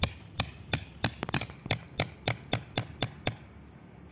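Hammer striking the top of a flat steel blade to drive it into a thick Ficus microcarpa root and split it: a rapid run of about fourteen sharp metal-on-metal blows, roughly three a second, that stops about three seconds in.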